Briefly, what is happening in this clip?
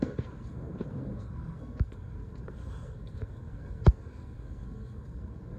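Indistinct background chatter in a large room over a steady low hum, with several sharp clicks or knocks.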